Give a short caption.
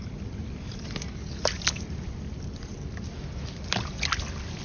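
Water sloshing, pouring and trickling in short irregular bursts: a few splashes spread through.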